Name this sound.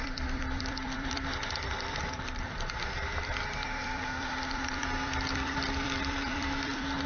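motorcycle engine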